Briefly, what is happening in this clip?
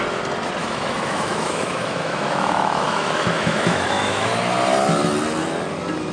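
Motorcycle and scooter engines passing one after another, overlapping, their pitch rising and falling as each rider goes by.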